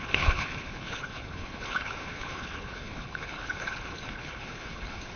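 Choppy lake water lapping and splashing close to a camera held at the surface, with a sharper splash about half a second in and another near the end.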